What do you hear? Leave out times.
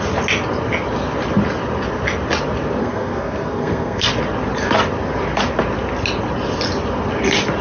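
Eating sounds: a spoon clicks and scrapes against a bowl now and then, with faint chewing in between.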